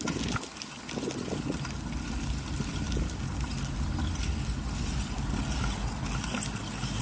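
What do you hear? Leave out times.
Low rumble of wind and motion noise on the microphone while moving along a paved lane.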